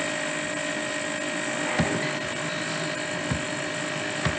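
Steady electrical mains hum on the recording, with a few faint clicks.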